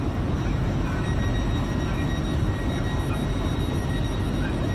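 Steady low rumble of an LNER train, with a faint steady high whine above it.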